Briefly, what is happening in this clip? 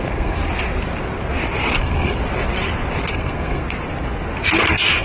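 Light handling noises of gear being adjusted: scattered clicks and rustles over a low wind rumble.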